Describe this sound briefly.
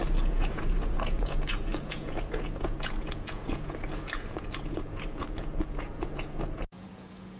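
Close-miked biting and chewing of large prawns in chili sauce, with crisp crunches from the shells.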